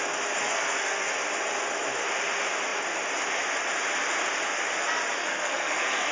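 Steady, even hissing noise of snack-pellet processing machinery running, with no distinct knocks or rhythm.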